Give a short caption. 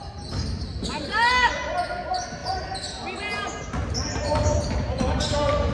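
Basketball game play in a gymnasium: a ball dribbling and sneakers squeaking in short high squeals on the hardwood court a few times, under indistinct voices from players and spectators, all echoing in the hall.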